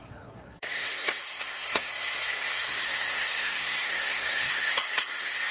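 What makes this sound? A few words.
hammer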